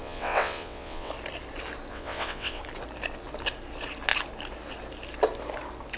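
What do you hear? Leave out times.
Close-up chewing and wet mouth clicks of a person eating rice and boiled oxtail by hand, in short irregular smacks.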